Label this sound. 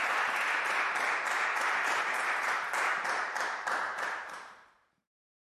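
applause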